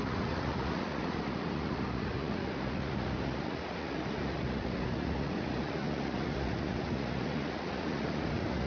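Ocean surf washing up on a sandy beach, a steady rush of waves, with wind buffeting the microphone.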